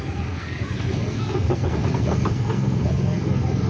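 Spinning teacup ride's drive machinery running with a steady low hum, under faint voices of the riders.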